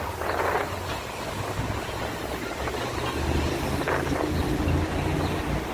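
Street traffic heard from above: a steady low rumble of vehicle engines, with two brief hissing swells, one just under half a second in and one about three and a half seconds in.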